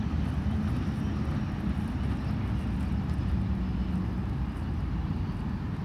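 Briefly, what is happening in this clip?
A steady low engine rumble.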